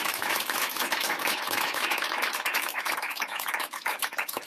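Audience applauding, dense at first and thinning out to scattered claps over the last couple of seconds.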